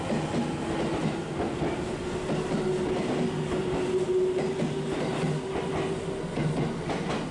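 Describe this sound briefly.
Eight-car JR Central 211 series-led electric train pulling out of a station platform. Its motors whine, rising in pitch as it picks up speed and again later as further cars pass, and the wheels click over rail joints.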